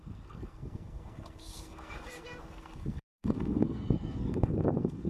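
Wind buffeting the microphone over an open lake, with faint distant voices. It drops out briefly about halfway through, then comes back louder.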